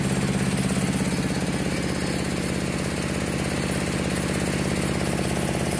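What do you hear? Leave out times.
Diesel engine of a rice milling machine running steadily at a constant speed, with a fast, even beat.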